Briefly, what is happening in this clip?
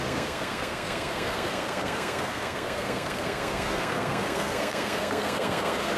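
Powerboat engines droning as the boats run through choppy inlet waves, over a steady wash of surf, spray and wind on the microphone.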